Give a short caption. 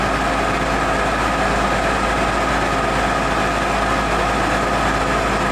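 Truck-mounted core drilling rig's engine running steadily.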